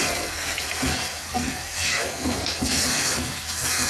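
Silicone spatula stirring peppers and onions in a hot non-stick frying pan: soft scraping strokes over a faint sizzle, with a couple of light clicks of the spatula on the pan.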